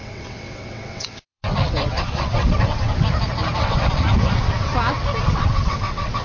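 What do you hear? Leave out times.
A flock of domestic geese honking on the water.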